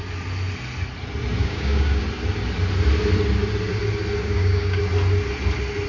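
Ford F-150 pickup's engine running as the truck drives up and rolls to a stop close by.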